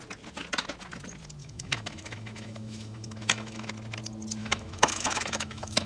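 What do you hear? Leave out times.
Light clicks, taps and rattles of a plastic radiator shroud and its bolts being fitted by hand onto a dirt bike.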